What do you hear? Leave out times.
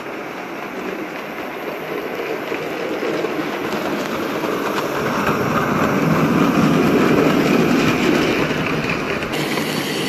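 Model railway locomotive running on the layout's track, a whirring rumble of motor and wheels on the rails.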